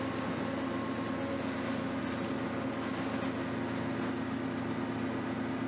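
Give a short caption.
Hitachi 470 excavator's diesel engine running steadily: a constant mechanical drone with a steady whine on top.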